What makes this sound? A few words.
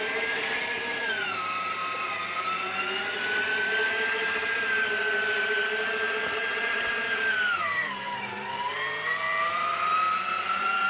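meat grinder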